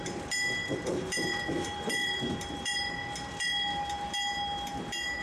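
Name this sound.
crossing bell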